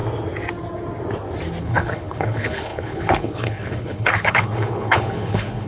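Pages of a paperback book being handled and turned: soft paper rustling with a few short, sharp snaps of paper about three, four and five seconds in, over a low steady hum.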